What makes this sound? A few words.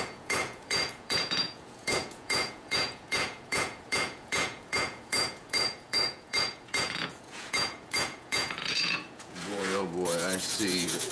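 hammer and anvil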